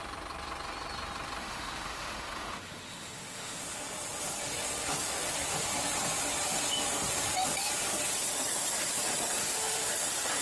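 Steam locomotive hissing steam as it runs in, a strong steady hiss that grows louder, with one sharp knock about seven and a half seconds in. Before it, for about three seconds, the low rumble of a vintage double-decker bus engine.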